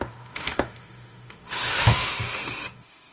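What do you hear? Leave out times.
Cordless drill driving the input shaft of a 3D-printed cycloidal gearbox under load: a few sharp clicks.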